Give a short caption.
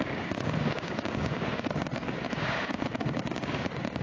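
Fireworks barrage: many aerial shells bursting in quick, dense succession as a rapid run of bangs and pops.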